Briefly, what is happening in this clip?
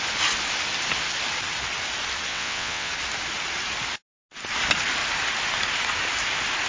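Rain falling steadily on the autumn foliage of a forest, an even hiss of drops on leaves.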